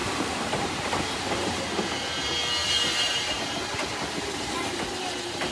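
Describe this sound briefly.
Chichibu Railway 7500 series electric train moving slowly past at close range: a steady rolling rumble with wheel clacks on the rails, gradually fading.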